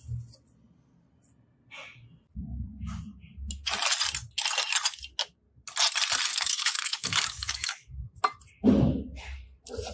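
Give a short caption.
Clear plastic toy cases clattering and scraping against each other as a hand stirs through a pile of them, in several long stretches of dense rattling with short pauses and a few dull thumps.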